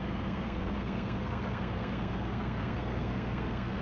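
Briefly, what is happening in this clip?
Spitfire's V12 piston engine running steadily in flight, a loud even drone mixed with airflow noise, heard from inside the cockpit.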